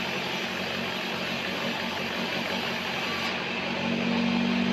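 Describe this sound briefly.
Sawmill bandsaw running steadily, sawing a sengon (albasia) log.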